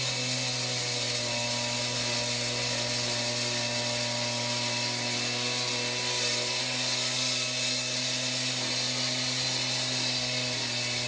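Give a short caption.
Gas-powered two-stroke cut-off saw running at high speed, wet-cutting the concrete floor slab.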